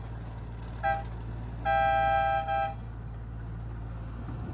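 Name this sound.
train horn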